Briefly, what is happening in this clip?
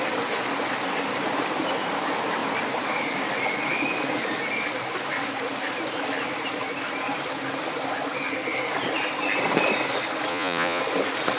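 Steady trickling of water at a pond.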